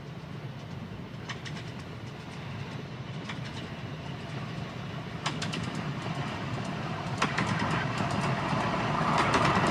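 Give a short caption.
Miniature steam train approaching and passing close by, its running noise growing steadily louder, with scattered sharp clicks of wheels over the rail joints.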